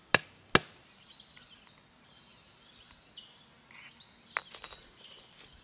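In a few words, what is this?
bellows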